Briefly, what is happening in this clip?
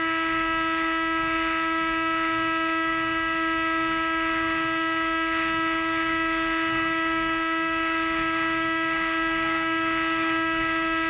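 Motor and propeller of an RC FPV flying wing (Comet) heard from the onboard camera, running at a steady full throttle, a constant loud whine that never changes pitch. It is held at 100% because the added weight of the GoPro demands it.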